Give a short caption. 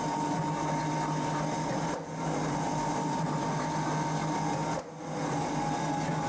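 Wire mesh roll welding machine running: a loud, steady mechanical din with a steady high hum, dipping briefly several times.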